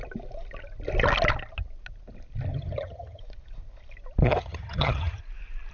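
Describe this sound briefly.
Water sloshing and gurgling around a camera held at the water's surface.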